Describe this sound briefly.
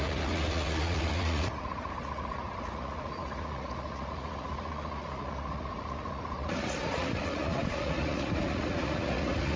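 Fire trucks' diesel engines running close by as a steady low rumble.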